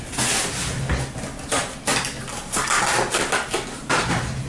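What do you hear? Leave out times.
2017-18 Upper Deck SPx hockey cards and packs being handled: an irregular run of rustles, flicks and light taps as cards are pulled out, sorted and set down.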